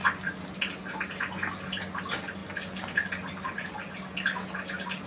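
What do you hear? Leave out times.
Kittens eating from bowls: a continuous irregular patter of small wet smacking, licking and chewing clicks. A steady low hum runs underneath.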